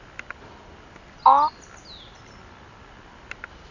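Birds calling over a quiet background: one short, loud pitched call about one and a half seconds in, then a thin high chirp that falls in pitch just after it.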